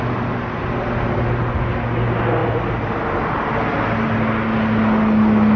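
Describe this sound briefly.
SBB electric passenger train running past on the track below.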